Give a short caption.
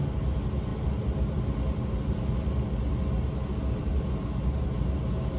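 Steady low hum and hiss of a ventilation fan running, even and unchanging, with no distinct drips or knocks standing out.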